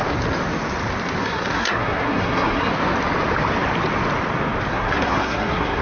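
Steady wash of wind and shallow water lapping around a wading angler, with a single sharp click about one and a half seconds in.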